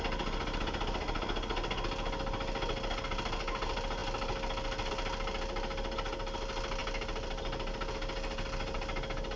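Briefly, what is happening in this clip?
Horizontal rail-mounted pneumatic rock drill hammering its bit into quarry stone, a loud, rapid, unbroken clatter with a steady hum running through it.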